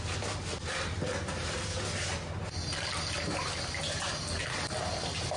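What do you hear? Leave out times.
Water running from a tap into a sink, with a few light knocks.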